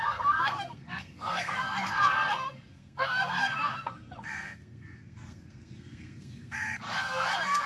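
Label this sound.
goose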